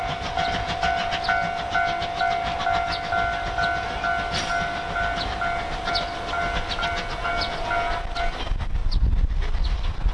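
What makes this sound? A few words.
steam locomotive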